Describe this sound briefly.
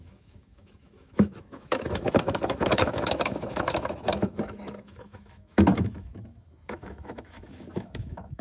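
Close-up handling noises of refuelling a tractor's diesel tank by hand.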